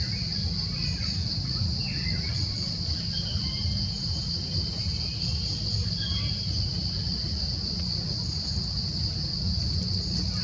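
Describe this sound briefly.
Steady high-pitched insect drone, with scattered short bird chirps over a low rumble.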